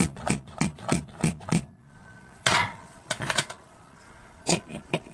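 Small hammer tapping brads flush into a wall: a quick, even run of light taps, about three a second, then a short pause and a few scattered taps to finish setting the brads.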